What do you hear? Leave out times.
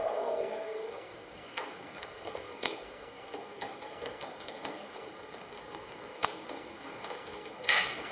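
Small magnetic metal balls clicking as they snap into place one by one on a sheet of magnetic balls.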